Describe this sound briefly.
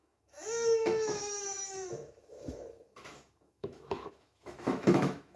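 Toddler crying.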